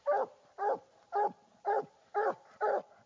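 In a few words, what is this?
dog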